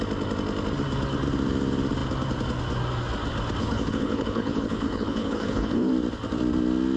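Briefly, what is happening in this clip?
KTM 300 two-stroke enduro dirt bike's engine running under the rider at changing throttle, heard close from the on-bike camera.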